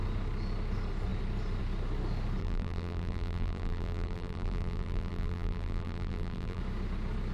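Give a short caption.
Narrowboat's diesel engine running steadily at cruising speed.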